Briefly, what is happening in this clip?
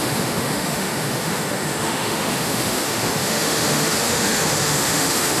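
Ocean surf washing against a rocky shore: a steady rushing that swells and eases slowly.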